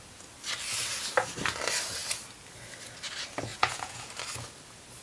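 Pages of a large art book being turned by hand: several bouts of paper rustling and flapping, with a few light taps as the pages fall.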